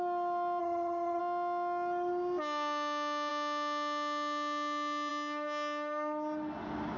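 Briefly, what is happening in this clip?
WAG-5P electric locomotive pulling away slowly with a steady running hum.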